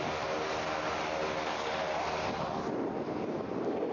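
An engine running with a steady, even pitch, giving way to wind rushing over the microphone about two and a half seconds in.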